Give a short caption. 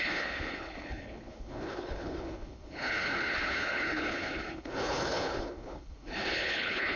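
A woman breathing deeply and audibly to recover after a hard high-intensity interval.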